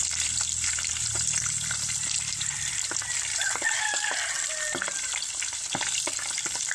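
Pork belly deep-frying in hot oil in a pot: a steady sizzle full of sharp crackles and pops. It cuts off abruptly near the end.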